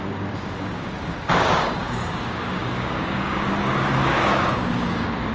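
City road traffic: a steady wash of car engines and tyres, with a vehicle swelling past about three and a half to four and a half seconds in.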